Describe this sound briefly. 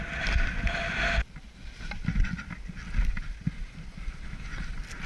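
Wind rushing over the microphone of a skier descending fast through powder.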